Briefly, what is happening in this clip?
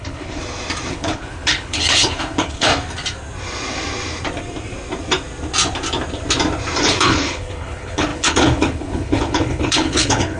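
Irregular clicks, taps and light metallic clatter of a screwdriver and small valve and pilot parts being worked against a stainless steel stovetop pan.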